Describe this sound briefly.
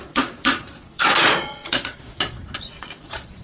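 Hand hammer striking a red-hot steel cone over the bick of an anvil, closing up the rolled plate into a frustum.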